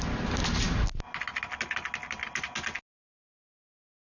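A low rumble of room noise, then a sharp click about a second in, followed by a rapid run of light, typing-like clicks for about two seconds that cuts off abruptly.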